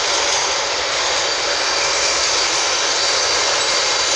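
Siemens class 1216 (Taurus) electric locomotive running as it pulls slowly past on departure: a steady rushing drone with faint steady tones in it, growing slightly louder.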